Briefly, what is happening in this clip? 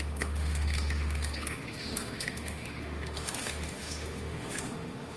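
Liquid dripping and trickling from a wad of wet filter cotton wool as gloved hands squeeze it out over a plastic colander: scattered small drips and squelches.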